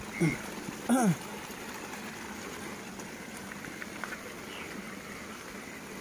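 Steady trickling water. Near the start come two short cries falling in pitch, the second one, a little after a second in, the loudest sound.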